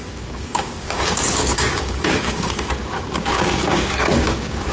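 A few scattered light knocks and scrapes of cardboard packaging being handled, over a low rustle.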